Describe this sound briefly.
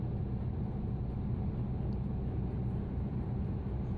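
Steady engine and road drone inside a vehicle cab cruising at highway speed.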